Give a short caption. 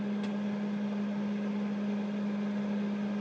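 Microwave oven running with a steady hum while popcorn pops inside microwave popcorn bags.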